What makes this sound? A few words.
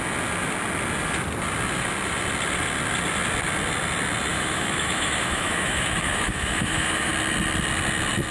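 ambient noise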